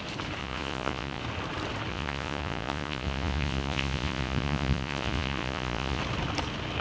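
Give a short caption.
A vehicle driving on a loose gravel road: a steady crackle and rumble of tyres on the gravel.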